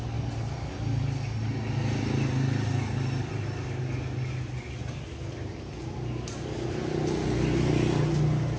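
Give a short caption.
A motor vehicle engine running.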